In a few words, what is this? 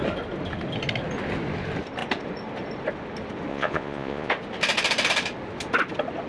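impact wrench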